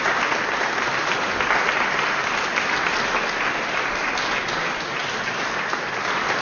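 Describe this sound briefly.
Audience applauding in a concert hall.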